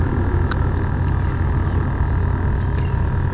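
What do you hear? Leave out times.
A steady low rumble with a constant hum.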